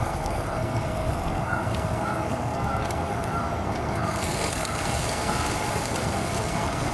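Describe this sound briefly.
Single-burner butane canister stove burning steadily under a rectangular frying pan.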